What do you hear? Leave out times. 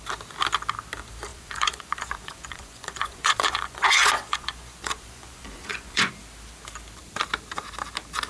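Plastic toy makeup cases being handled and opened: scattered clicks and taps, with light scraping of lipstick by a plastic spatula.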